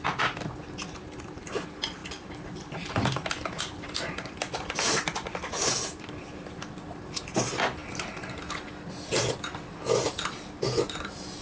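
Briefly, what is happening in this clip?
People eating: irregular clicks and crunches of biting and chewing, with occasional clinks of utensils against dishes, over a faint steady hum.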